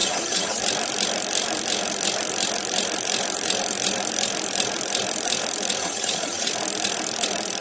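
Bicycle in motion: a steady rolling noise with a faint ticking about three times a second.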